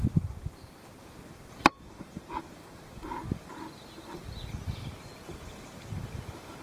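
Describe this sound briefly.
Handling noise from a polyester eight-strand plaited rope being worked with a wooden-handled splicing tool on a tabletop: scattered soft rubs and low thumps.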